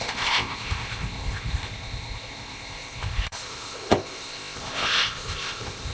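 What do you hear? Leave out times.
1894 15-inch-gauge steam locomotive 'River Irt' standing and hissing steam.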